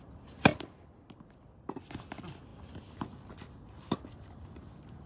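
Tennis ball impacts during a rally: sharp knocks about once a second as the ball is struck by rackets and bounces on the court. The first knock is the loudest.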